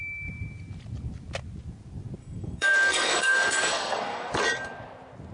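Glock pistol fired in a quick string of about four shots, then one more shot about a second later, with steel targets ringing after the hits.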